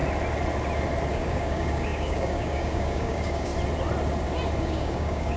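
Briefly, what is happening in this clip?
Gauge One (1:29 scale) model train cars rolling steadily past on an outdoor track, a continuous low rumble of wheels on rail, with birds chirping now and then.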